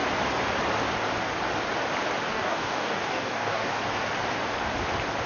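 Steady rush of a shallow stream running over rocks and riffles.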